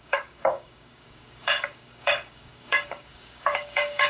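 Wooden spoon knocking and scraping against a stainless-steel skillet as sautéed zucchini and onion is pushed out of the pan into a glass bowl. About nine sharp knocks at uneven intervals, some ringing briefly.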